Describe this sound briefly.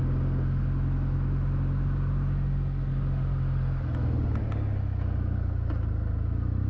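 Motorcycle engine running steadily under way, with wind and road noise.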